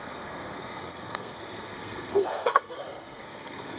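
Steady rain falling, an even hiss. A brief, louder voice-like sound comes about two and a half seconds in.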